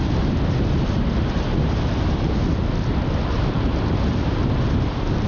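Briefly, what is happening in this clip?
Steady rumble of a car driving along a road, tyre and engine noise with no breaks.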